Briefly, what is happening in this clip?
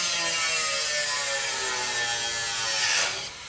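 Angle grinder cutting steel tubing in three long passes, its whine sagging in pitch as the disc bites and recovering as it eases off. Between the cuts it keeps running more quietly.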